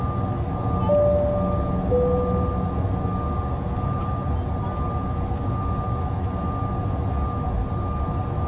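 Cabin noise of a Bombardier CRJ-900 taxiing: a steady low rumble with a thin, steady high whine from its rear-mounted GE CF34 turbofans. About half a second in comes a two-note falling tone, each note lasting about a second.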